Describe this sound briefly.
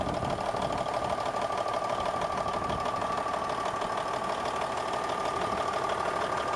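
Cummins N14 inline-six turbodiesel in a Volvo VN770, running with the hood open, a steady diesel idle.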